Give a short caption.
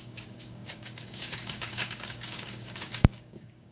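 Plastic sandwich bag crinkling and rustling in spells of rapid crackles as it is handled and filled with thick tomato paste.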